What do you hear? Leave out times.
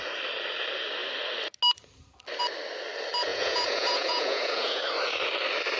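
Handheld Midland weather radio receiving NOAA Weather Radio on 162.400 MHz through heavy static hiss, with a faint voice buried in the noise.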